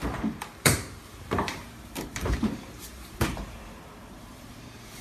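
Doors being handled, a closet door and then a refrigerator door, giving about half a dozen knocks and clunks over the first three and a half seconds before it goes quieter.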